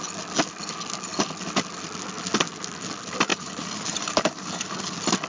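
Bicycle being ridden: a steady rolling hiss with a rattle and a sharp click or knock about once a second.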